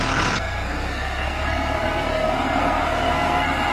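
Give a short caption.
Diesel tractor engines running under changing load, the pitch rising and falling as they work, among them a Deutz-Fahr Agroplus 85 compacting the silage heap. The sound comes in several clips that cut abruptly from one to the next.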